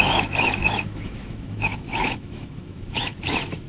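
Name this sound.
electric motor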